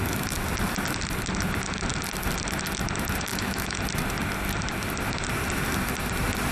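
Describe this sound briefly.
Wind and wet-road noise crackling constantly on an action camera's microphone on a motorcycle riding on a rain-soaked road, with a faint steady engine hum underneath.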